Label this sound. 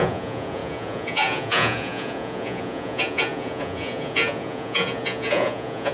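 pot and utensils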